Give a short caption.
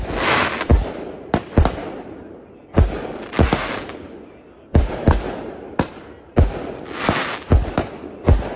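Aerial fireworks going off in quick succession.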